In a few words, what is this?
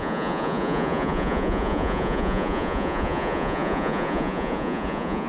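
wind and water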